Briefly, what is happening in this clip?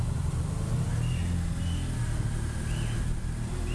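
Motorcycle engine running steadily as the bike rides, heard up close from the bike itself.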